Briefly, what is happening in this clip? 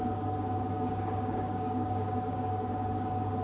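Refrigerated drinks vending machine humming steadily: a low hum under a few constant higher tones.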